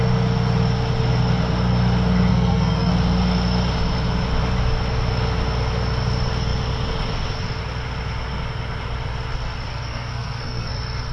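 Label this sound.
diesel locomotive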